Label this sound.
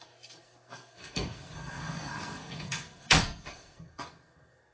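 sliding shower door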